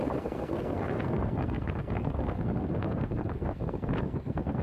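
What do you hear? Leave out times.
Wind buffeting the microphone in a loud, steady, gusty rumble, over the wash of ocean surf breaking on the beach.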